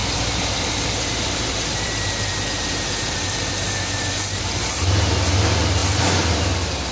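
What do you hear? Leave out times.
Chevrolet 305 small-block V8 with a Quadrajet four-barrel carburetor idling steadily, just started on a freshly fitted fuel filter.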